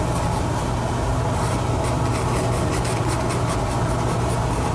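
Graphite pencil shading on sketchbook paper: a faint, rhythmic scratching of small circular strokes, several a second, that picks up about one and a half seconds in. The strokes rub graphite into the grain of the paper to darken the tone.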